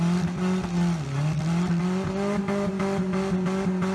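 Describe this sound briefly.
A demolition derby car's engine revving hard, its pitch rising and falling repeatedly.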